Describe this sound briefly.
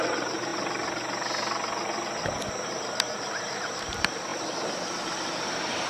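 Distant aerial fireworks shells bursting.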